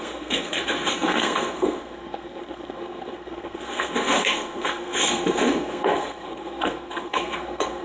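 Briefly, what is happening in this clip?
Scattered small clinks and taps of a fork and plates at a dinner table.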